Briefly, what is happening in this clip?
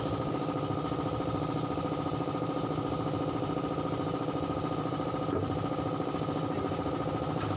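A motor-driven machine running steadily with a constant hum and whine, and a few faint knocks.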